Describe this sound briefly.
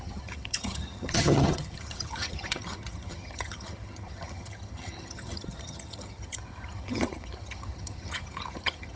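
A person chewing and biting a mouthful of rice and curry eaten by hand, with scattered short crunches and mouth clicks.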